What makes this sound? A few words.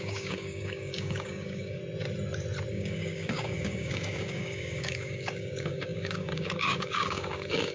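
ice chewing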